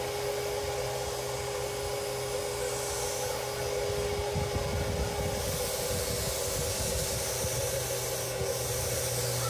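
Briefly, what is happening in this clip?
Graco FinishPro HVLP 9.0 turbine running with a steady whine while its spray gun hisses in repeated bursts as paint is sprayed onto a steel air tank.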